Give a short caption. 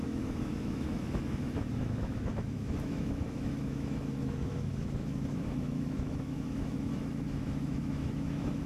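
CFMOTO 450MT's 449 cc parallel-twin engine running while riding, its pitch rising and falling gently with the throttle.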